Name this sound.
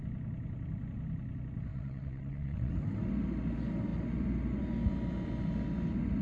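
excavator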